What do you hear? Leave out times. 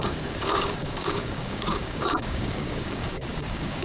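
Forest bird chorus from the nest-camera microphone, sped up by the time-lapse into continuous high-pitched squeaky chirping, with scattered short clicks and knocks.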